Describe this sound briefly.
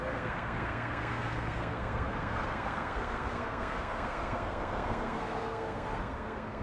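Jet airliner engines running, a loud steady rushing noise that swells and eases slowly, with a faint whine at times.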